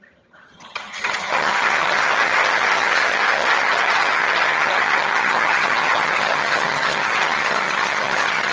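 Audience applause that starts about half a second in, swells within a second and then holds steady.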